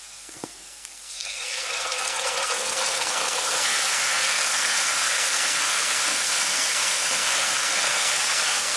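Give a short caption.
Leftover marinade sizzling in a hot frying pan.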